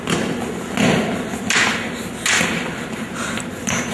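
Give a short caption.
Footsteps coming closer across a hard, shiny floor.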